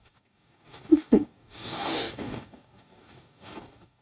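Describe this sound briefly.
Close-up breathy sniffs and small wet clicks from a ginger cat sniffing and licking a sleeping person's face.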